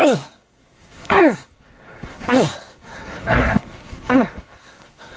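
A man's short, wordless vocal cries and grunts, about five of them roughly a second apart, each falling in pitch. They are the struggling sounds of a man bound to a chair. Cloth rustles about three seconds in.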